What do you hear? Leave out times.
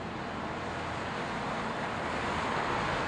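Road traffic passing on a viaduct.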